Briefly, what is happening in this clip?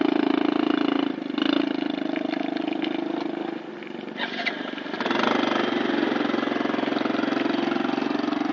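Small underbone motorcycle's engine running and revving under load as the bike is worked through deep mud.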